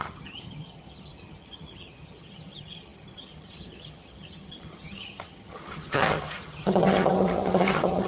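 Footsteps of someone walking a woodland trail, with short bird chirps heard in a quieter stretch. Near the end comes a louder passage of crunching and rustling with a low hum under it.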